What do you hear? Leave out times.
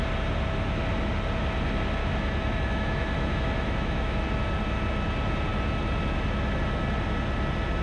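Tour helicopter in flight, heard from inside the cabin: loud, steady rotor and engine noise with a steady high whine running through it.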